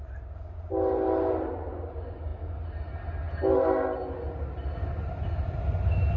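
Diesel locomotive air horn on an approaching CSX intermodal train sounds two blasts, the first longer, about a second and three and a half seconds in. Under the blasts, the low rumble of the locomotives' diesel engines grows steadily louder as the train nears.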